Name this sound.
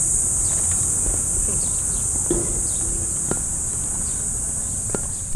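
insects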